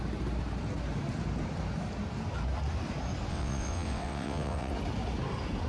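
Street traffic going by: a steady low rumble of engines and tyres on a busy city road.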